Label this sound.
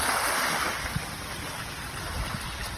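wind and waves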